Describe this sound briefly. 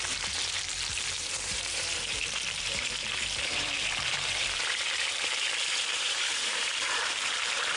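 Hot oil sizzling steadily around two whole masala-coated red pomfret shallow-frying in a wide pan, stirred by a perforated ladle spooning the oil over them.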